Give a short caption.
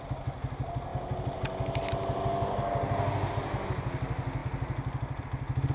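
Honda CBR125R's single-cylinder four-stroke engine idling steadily at a standstill.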